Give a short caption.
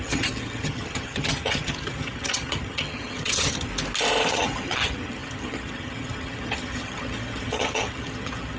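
Scattered light clicks and taps from hands handling a laptop's display cable connector and the parts around it.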